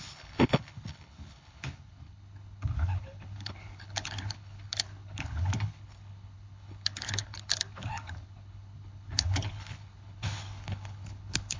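Small clicks, taps and rustles of a leather zip pull tab, its metal ring and tweezers being handled and worked. From about two and a half seconds in, a low steady hum from the sewing machine runs underneath.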